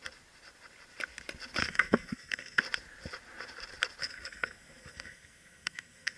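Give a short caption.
Paintball markers firing in scattered single shots and short quick strings of two or three, sharp pops at varying distances.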